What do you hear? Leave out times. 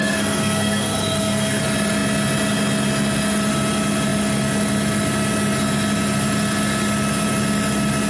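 Helicopter's turbine and rotor running, heard from inside the cabin: a loud, steady hum with a constant whine above it.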